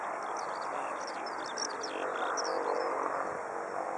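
Small birds chirping in quick, high twitters, mostly in the first three seconds, over a steady background rush.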